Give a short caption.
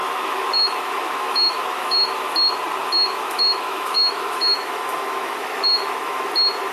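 Induction cooker beeping.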